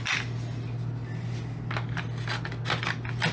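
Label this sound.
detector shaft clamp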